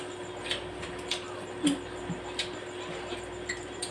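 Mouth and hand sounds of eating crispy fried chicken: scattered small smacks and clicks of chewing and handling the chicken, over a steady hum.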